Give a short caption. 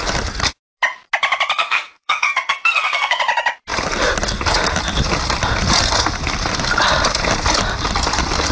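Mountain bike running fast down a dirt forest trail, heard from a camera on the rider: a steady rumble of tyres over dirt and leaves with constant clattering and rattling from the bike, and wind on the microphone.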